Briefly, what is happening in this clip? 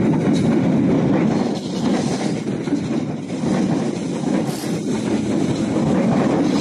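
Coaches of the Taksaka passenger train rolling past close by.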